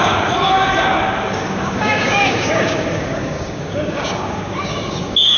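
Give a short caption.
Three short, shrill referee's whistle blasts over the murmur of voices in an indoor wrestling arena.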